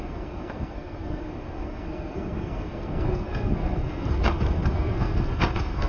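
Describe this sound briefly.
Street noise heard from a moving bicycle.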